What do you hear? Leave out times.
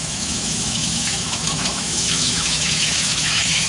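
Water spraying from a garden hose onto a Rhodesian Ridgeback's coat and splashing on the shower pan as the dog is rinsed.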